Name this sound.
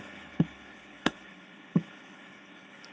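computer mouse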